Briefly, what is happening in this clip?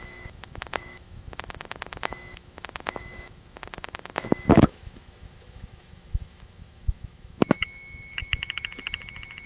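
Telephone line sounds of a call being switched through to a sub-exchange, recorded in 1970.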